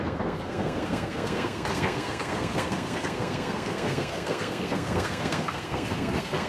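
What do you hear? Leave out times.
Hailstorm hitting the roof and walls of the house, heard from inside: a steady, dense clatter of many small impacts over a rushing noise.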